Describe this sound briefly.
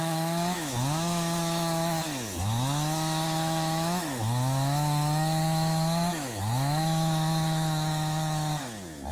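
Gasoline chainsaw ripping lengthwise along a squared log into boards.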